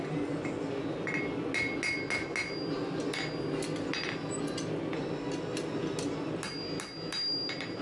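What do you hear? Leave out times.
Blacksmith's hand hammer striking red-hot steel on an anvil while forming an S-hook: several runs of quick ringing blows separated by short pauses, with the anvil ringing after each strike, over a steady background hum.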